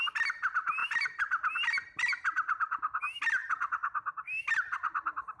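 Grey francolin (teetar) calling over and over, about once a second: each call a short rising high note followed by a fast, stuttering run of lower notes.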